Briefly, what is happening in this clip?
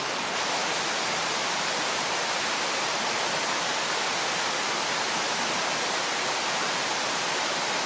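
Steady, unchanging rushing noise, like running water, with no other events.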